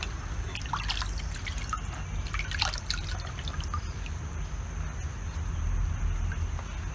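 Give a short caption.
Water splashing and dripping in a clay bowl as hands dip a banana blossom and lift it out.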